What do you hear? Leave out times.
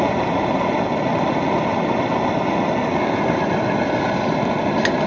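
Portable gas camping stove burner running with a steady roar under a steaming pot.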